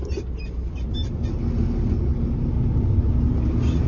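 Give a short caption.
Diesel engine of a semi-truck tractor unit, heard from inside the cab as the truck drives off and picks up speed, getting louder.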